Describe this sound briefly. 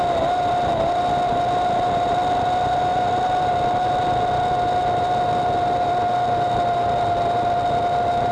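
EGO CS1800 56-volt brushless electric chainsaw running under load as it cuts through a large tree trunk, a steady high whine.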